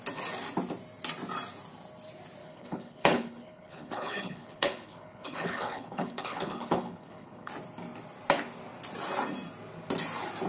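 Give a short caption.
A metal spoon stirring thick grated-carrot halwa, just mixed with sugar, in an aluminium pan: irregular scrapes and clinks of the spoon against the pan.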